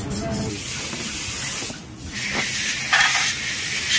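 Steady hiss and scrubbing as a scooter's variator and roller weights are cleaned in a tray of solvent, dipping briefly about halfway and swelling louder near the end.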